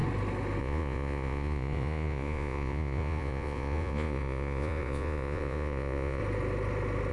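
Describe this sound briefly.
Diesel engines of a JCB 3DX backhoe loader and a Mahindra tractor running steadily close by while the backhoe digs and loads soil into the tractor's trolley.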